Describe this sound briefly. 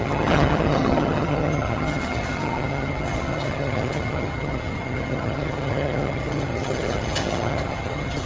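New York City subway train running on steel rails.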